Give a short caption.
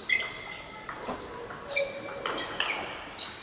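Table tennis rally.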